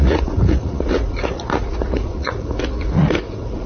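Close-miked mouth sounds of someone eating chocolate ice cream: chewing and biting, with many sharp wet clicks and smacks. The clicks ease off for the last half second or so.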